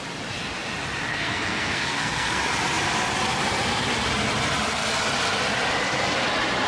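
A car passing on the rain-wet road, its tyres hissing: the sound swells to a peak about four and a half seconds in, then fades away.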